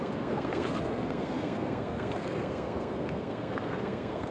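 Steady rush of a river running high and fast in flood, with a few faint clicks over it.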